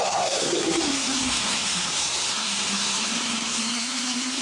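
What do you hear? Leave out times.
Steady rain hiss with occasional thunder, under a single tone that slides slowly up and down.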